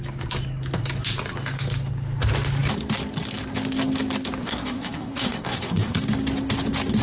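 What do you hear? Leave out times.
Knife chopping quickly on a cutting board.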